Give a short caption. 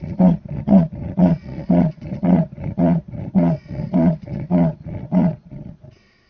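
Male leopard giving its rasping sawing call.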